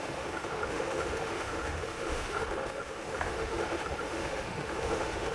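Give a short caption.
Electric sheep-shearing handpiece running steadily as it clips a sheep's fleece: a constant mechanical hum with a steady whine.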